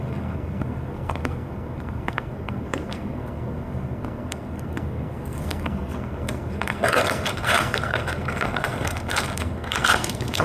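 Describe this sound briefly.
Toy blind-box packaging being handled and opened.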